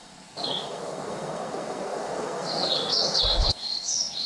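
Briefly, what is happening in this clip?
A small songbird singing quick, high, repeated phrases.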